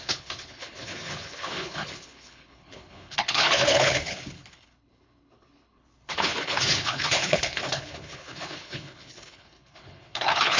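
Quarters clattering and jingling as they drop into a coin pusher machine, in four long runs with a short lull a little before halfway.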